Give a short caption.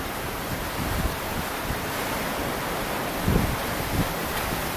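Sea waves washing in a steady hiss of surf.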